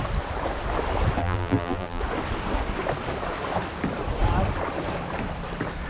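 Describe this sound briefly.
Wind buffeting the microphone in uneven low gusts over the steady rush of moving river water around the canoe.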